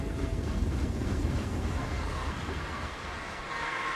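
Passenger train running along the tracks: a steady low rumble with rolling noise.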